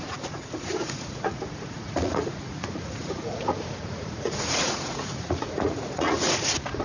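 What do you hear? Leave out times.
Packing foam and cardboard rustling and scraping, with knocks and clicks as the white stand legs are handled.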